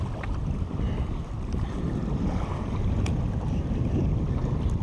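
Wind buffeting an outdoor microphone: a steady low rumble, with a few faint clicks from handling.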